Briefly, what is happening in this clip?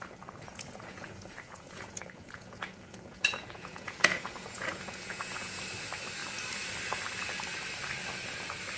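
Pot of chilacayote squash soup bubbling at a boil, with a steady fizz of small pops.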